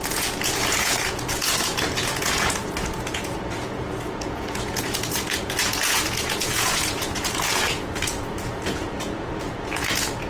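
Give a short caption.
Plastic wrappers of football trading card cello packs crinkling and tearing in irregular bursts as they are handled and ripped open by hand.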